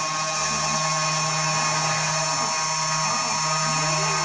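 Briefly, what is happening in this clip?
Ortur Aufero desktop CNC engraver routing a wooden board: the spindle motor whines steadily as the bit cuts, while the stepper motors give repeated rising-and-falling whirs as the head moves.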